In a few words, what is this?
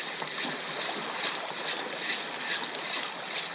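fishing reel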